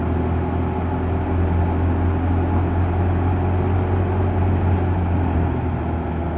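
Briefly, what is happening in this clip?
Fiat 640 tractor's four-cylinder diesel engine running steadily under load, powering a wheat thresher that is threshing wheat, with engine and thresher blending into one continuous low hum.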